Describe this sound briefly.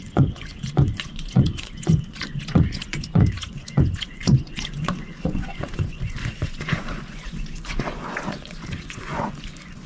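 Hands squelching and slapping through wet bread dough in a metal bowl as flour and water are mixed and kneaded.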